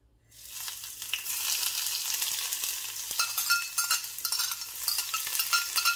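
Cumin seeds, chopped garlic and ginger hitting hot oil in a saucepan, sizzling and crackling as they start to fry for a tadka. The sizzle starts about half a second in and keeps on with many small pops.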